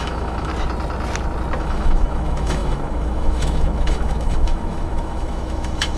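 An engine running steadily while the crated shaft hangs from the deck boom, with scattered clicks and knocks from the crate and rigging; the sharpest knock comes about six seconds in.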